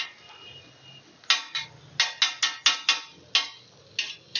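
Metal spatula clanking against a griddle in a quick run of sharp strikes, about three or four a second, starting about one and a half seconds in, as a burger is cooked.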